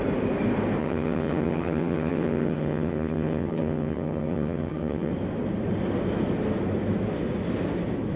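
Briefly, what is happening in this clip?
RhB G 4/5 2-8-0 steam locomotive moving with its train: a steady, loud running rumble and rail noise.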